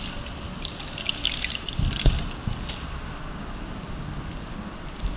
Sound effects > Objects / House appliances
Serving Champagne on Glass 2
Serving a full bottle of champagne in a glass. Can clearly make out the initial "gloob gloob" and afterwards the "fizz" of the bubbles.
Gastronomy, Champagne, Fizz, Serving